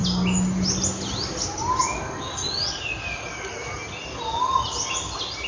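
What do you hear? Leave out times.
Several wild birds calling and chirping together.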